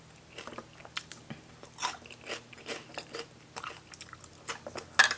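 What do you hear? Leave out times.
Close-miked eating of rice noodles in broth: wet chewing and mouth smacks, with slurps as noodles are sucked in, in a run of many short sharp sounds.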